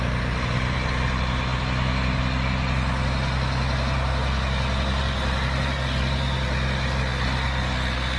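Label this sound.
truck engine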